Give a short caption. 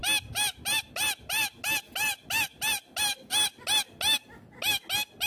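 Indian ringneck parakeet screeching.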